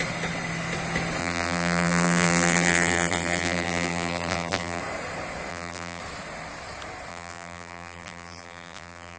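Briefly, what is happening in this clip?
Passenger coaches of a long-distance train rolling past, the wheels clacking over rail joints above a steady rumble.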